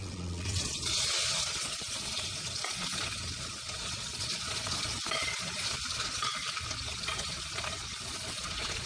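Sliced onions dropping into hot oil in a pressure cooker: a loud burst of sizzling about half a second in, settling into steady frying. A few sharp clicks come from a metal slotted spoon scraping the onions off a plate.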